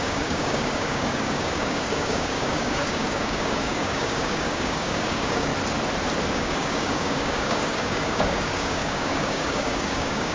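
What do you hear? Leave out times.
Steady rain falling, an even wash of sound with a few louder drop hits here and there.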